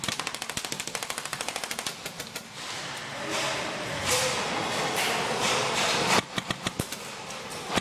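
Airsoft gun firing a long, rapid full-auto burst of sharp clicks for about two and a half seconds, then a few more shots a little before the end, over a background hiss.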